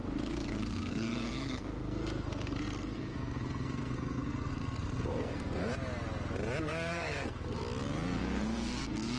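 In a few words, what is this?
motorcycle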